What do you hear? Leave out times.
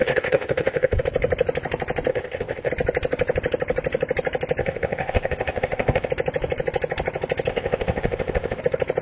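Electric diamond core drill on its rig stand running steadily while it water-cools and cuts a core from a concrete pavement slab.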